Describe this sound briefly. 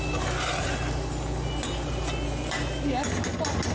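A metal spoon stirring and scraping thick, sticky sugar cake (grated coconut cooked in sugar) around an aluminium pot, in repeated scraping strokes with a light sizzle as the mixture cooks nearly dry.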